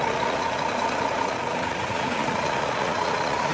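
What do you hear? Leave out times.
Diesel engine of a 1998 Mack RD688S triaxle dump truck running steadily as the truck is moved.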